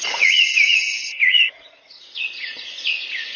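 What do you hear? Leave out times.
Many small birds chirping rapidly and densely.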